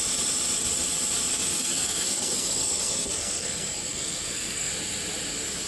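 Jet airliner running at the stand: a steady loud rushing noise with a high, even whine on top. It eases slightly about halfway through.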